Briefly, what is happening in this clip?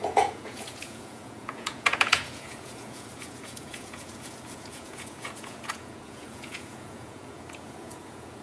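Small screwdriver working screws out of a laptop's plastic screen bezel: scattered light clicks and taps of the driver and plastic being handled, with a few louder bursts of clicking.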